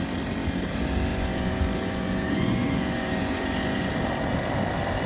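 Honda GX35 35cc four-stroke engine of a small kayak outboard motor running hard at about 80% throttle, a steady drone whose pitch lifts slightly about halfway through.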